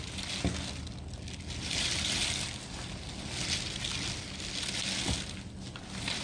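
Soft squirting and crinkling as Camel fluid acrylic paint is squeezed from a plastic nozzle bottle into paper cups, with a few light clicks.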